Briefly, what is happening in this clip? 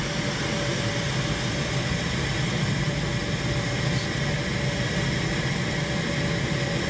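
Steady rush of airflow over the canopy of a Duo Discus glider in flight, heard from inside the cockpit, with no engine sound. A faint steady tone runs underneath.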